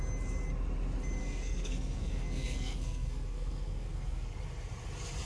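Car engine and tyre noise heard from inside the cabin while driving: a steady low rumble, with a short swell of hiss about four and a half seconds in.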